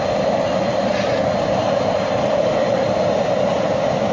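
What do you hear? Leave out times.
Used-oil stove burner running: a steady rushing noise of flame and air.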